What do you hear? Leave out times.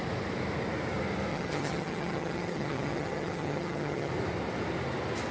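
Cotton seed dryer plant running: a steady, loud machine drone with a low hum from its motors and blowers.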